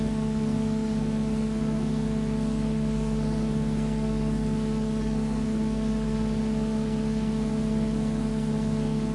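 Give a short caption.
Steady hum made of several constant tones over even hiss, with no change in pitch or level: background noise of the old cinefilm transfer, not the sound of the aircraft.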